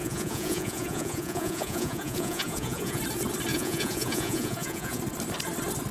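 Steady machine hum with a few faint clicks.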